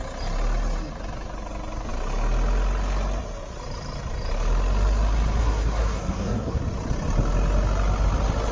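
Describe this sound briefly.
Diesel engine of a Caterpillar 424B backhoe loader running as the machine drives and loads dirt.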